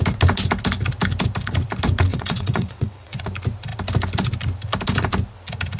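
Rapid, irregular clicking of computer keyboard typing, with brief pauses about two and a half seconds in and near the end.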